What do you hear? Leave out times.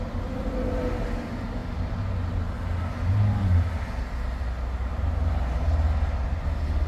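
Steady road noise of highway driving.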